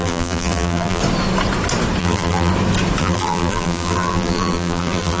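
Chilled milk poured in a thin stream from a steel vessel into a glass jar over ice and coffee, with scattered small clicks through the pour and a steady low hum underneath.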